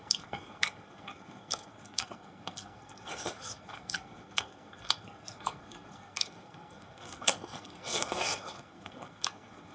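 A person chewing and eating close to the microphone: irregular wet mouth smacks and small clicks, with a longer noisier sound about eight seconds in.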